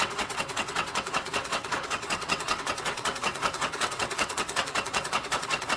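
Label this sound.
power hammer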